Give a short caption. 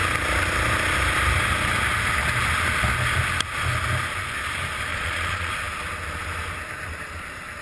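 Racing kart engine heard onboard, climbing in pitch as it accelerates down the straights and dropping abruptly when the throttle is lifted, several times over. Under it runs a steady hiss of tyre spray off the wet track.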